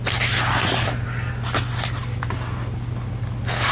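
Paper pages of a softcover book rustling as they are handled, with a few light clicks, then a louder swish near the end as a page is flipped over.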